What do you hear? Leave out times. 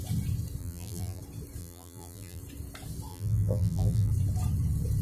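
A spatula stirring and scraping thick sweet corn halwa around a kadhai, with scattered light clicks of the spatula on the pan over a hissing sizzle from the ghee.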